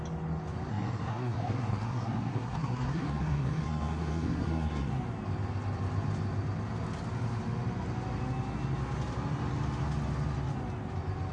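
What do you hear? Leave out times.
A Scania Citywide LE city bus heard from inside the passenger cabin while driving: engine and road noise, with the engine note rising and falling several times as the bus accelerates and shifts, and a faint rising whine. A steady hum of one pitch runs underneath.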